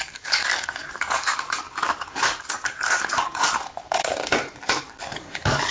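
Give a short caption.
Hands handling a blue plastic toy capsule and small cardboard jigsaw pieces, making a steady run of plastic clicks, rattles and rustles with a few heavier knocks.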